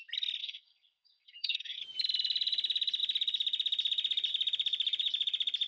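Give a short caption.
Bird-lure recording of prenjak lumut calls, very loud.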